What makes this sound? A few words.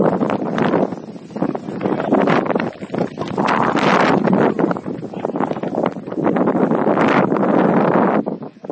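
wind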